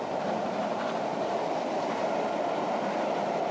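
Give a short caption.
GWR Castle class four-cylinder steam locomotive 5043 Earl of Mount Edgcumbe working hard at speed, its exhaust growing louder as it approaches.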